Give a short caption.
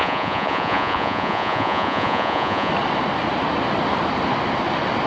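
Ocean surf breaking and washing up a flat sand beach, a steady rushing.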